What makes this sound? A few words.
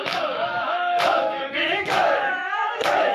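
chest-beating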